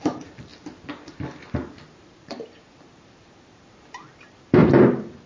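Hands patting and pressing oiled dough on a tabletop make light wet taps. About four and a half seconds in, sunflower oil glugs out of a tipped bottle onto the dough in a short, loud gush.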